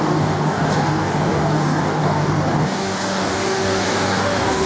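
JR Kyushu KiHa 200 series diesel railcar idling with a steady low hum. About three seconds in, this gives way to street sound with a car driving past close by.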